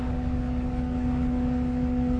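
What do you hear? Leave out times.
A boat docking, its engine running steadily: a low rumble under a droning hum that holds one pitch.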